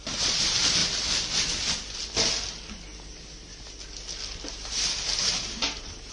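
Black plastic bag rustling and crinkling in bursts as handfuls of fresh chillies are dropped into it and it is handled on a metal platform scale, with a short sharp tick about two and a half seconds in.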